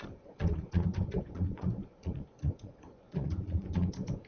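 Typing on a computer keyboard: quick runs of keystrokes in two bursts, with a short pause between them.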